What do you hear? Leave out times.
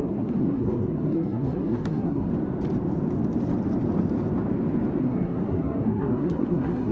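Airbus A380 cabin noise during descent: a steady low rushing drone of engines and airflow heard from inside the cabin, with a faint thin whine above it.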